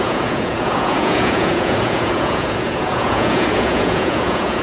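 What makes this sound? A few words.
rowing machine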